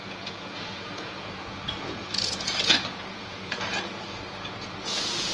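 Clicks and rattles of a computer power supply's circuit board and metal case being handled and lifted apart, loudest about two and a half seconds in. A short beep sounds near the start, and a steady hiss comes in about five seconds in.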